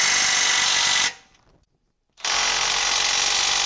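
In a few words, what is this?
impact wrench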